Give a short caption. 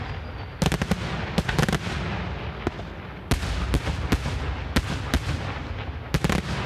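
Daytime fireworks barrage.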